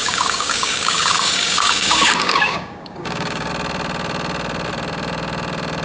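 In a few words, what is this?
espresso machine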